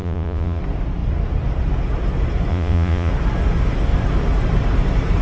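Steady low rumble of a vehicle on a gravel road, heard through a microphone mounted outside the vehicle, with wind on the microphone.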